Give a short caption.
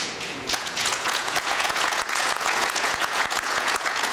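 Audience clapping, dense and sustained.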